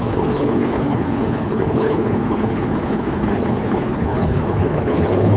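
Steady mechanical hum with several tones drifting in pitch over a rumbling noise background; a deeper hum swells near the end.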